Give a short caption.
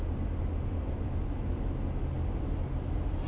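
Steady engine drone and road noise of a vehicle cruising on a wet highway, heard from inside the cab, with the hiss of tyres on the wet pavement.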